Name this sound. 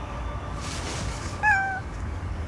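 cat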